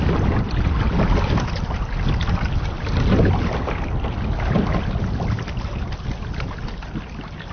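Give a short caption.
Water rushing and splashing along the hull of a rowing shell under way, with wind rumbling on the microphone.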